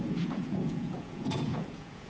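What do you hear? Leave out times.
Microphone handling noise as a handheld mic is taken up at a lectern: a low rubbing rumble.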